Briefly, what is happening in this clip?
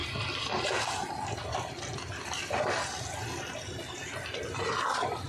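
Spatula stirring and scraping chicken pieces through thick, wet masala in an iron kadhai, a wet squelching sound that comes in irregular strokes.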